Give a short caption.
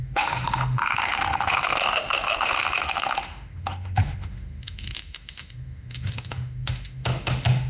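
Close-up handling of plastic chewing-gum containers.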